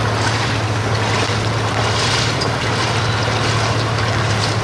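Legs wading through knee-deep floodwater, the water sloshing and swishing with each step, over a steady low hum.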